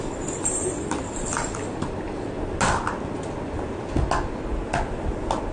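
Scattered light clicks and taps of small plastic baby toys being handled, with one sharper knock about two and a half seconds in.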